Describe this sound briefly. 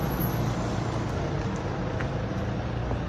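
A road vehicle's engine idling.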